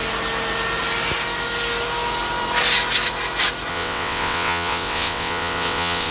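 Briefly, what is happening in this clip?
Water jetting from a spray lance onto an air conditioner's heat-exchanger fins.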